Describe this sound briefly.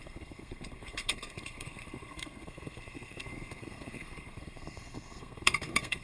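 Water slapping and sloshing against a small boat's hull, with wind on the microphone, broken by a few sharp knocks and clatters on the boat.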